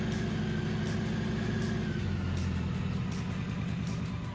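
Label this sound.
motorcycle engine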